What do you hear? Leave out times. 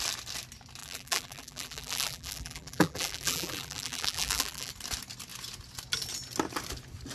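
Clear plastic packaging bags crinkling and rustling as the wire shelf's caster wheels and parts are handled and taken out of their cardboard box.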